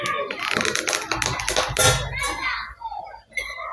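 Quick light clicks and taps from handling tools and fabric on a cutting table, with one sharper click about two seconds in, then quieter.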